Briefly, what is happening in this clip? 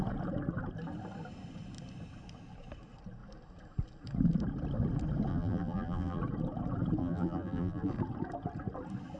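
Scuba diver's exhaled bubbles gurgling and rumbling out of the regulator underwater, in about four long bursts that each start suddenly, with quieter stretches between them as the diver breathes in.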